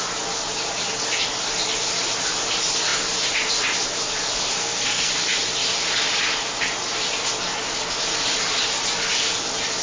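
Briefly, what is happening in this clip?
Shower water running steadily.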